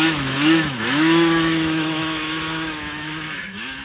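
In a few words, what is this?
ATV engine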